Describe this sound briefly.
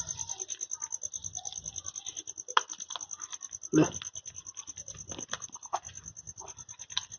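Crickets chirping in a steady, fast-pulsing trill.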